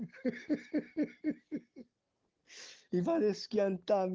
Speech > Solo speech
Manolo Laugh
My friend Manolo is laughing after hearing a joke from some friends, so funny :D. In the last part he said like "guys you make me laugh a lot", in Tuscan Italian slang ( mi fate schiantà mi fate). Recorded with my mobile phone
smile, happy, humor, laughing